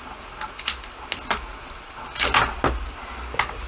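Scissors snipping through a protective sleeve on a resin ball-jointed doll's arm, heard as a string of short, sharp, irregular clicks, the loudest about two seconds in.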